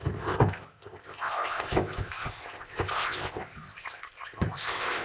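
Flood water being bailed by hand from a boat's flooded compartment: repeated scoops and pours that slosh and splash in separate bursts about every second or so.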